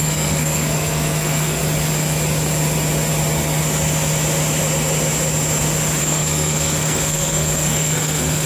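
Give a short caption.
X7 CNC mill spindle running steadily at high speed with a high whine.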